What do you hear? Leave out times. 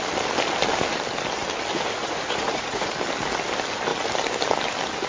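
Steady rain falling: an even hiss with many fine drop ticks, unchanging throughout.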